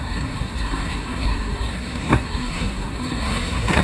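Steady rush of wind and water on a GoPro's microphone while kiteboarding across choppy sea, with two short sharp knocks, about two seconds in and near the end, as the board hits the chop.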